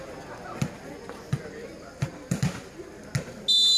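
A ball bounced several times on a hard court, a series of short sharp knocks. Near the end comes a loud, steady high-pitched referee's whistle blast, signalling the next serve.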